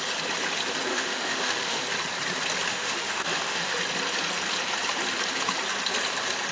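Low, steady rushing noise with no distinct events, like flowing water or a constant background hiss.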